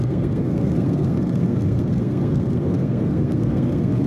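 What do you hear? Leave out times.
Steady cabin noise of an Embraer E170 in its initial climb after takeoff: the CF34-8E turbofans at climb thrust and the rush of air past the fuselage, a low, even rumble with a faint steady whine above it.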